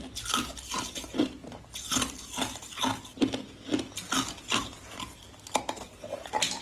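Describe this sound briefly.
Hard ice cubes being bitten and chewed.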